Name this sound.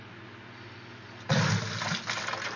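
water gush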